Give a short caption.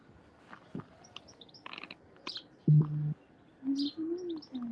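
Wild birds chirping and singing, with many short high calls throughout.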